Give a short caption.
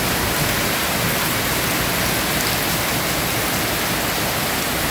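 Heavy downpour hissing steadily on trees and garden foliage.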